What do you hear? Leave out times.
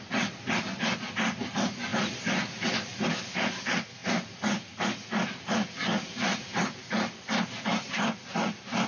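Industrial tank steam locomotive hauling a goods train of hopper wagons.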